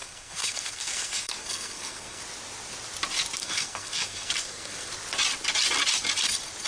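Wooden sticks being handled and worked by hand, giving short scrapes and rustles: a cluster about three seconds in and a louder cluster near the end.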